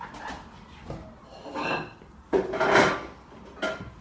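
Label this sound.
dishes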